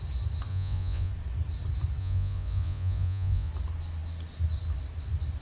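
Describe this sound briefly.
Steady low hum of a desk microphone's room noise with a thin high whine and a faint, fast, even ticking above it, much like an insect chirring. A few light mouse clicks are scattered through it.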